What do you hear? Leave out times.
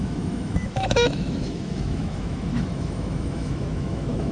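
Steady low rumble inside an articulated apron shuttle bus.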